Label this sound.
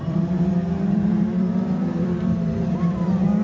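race car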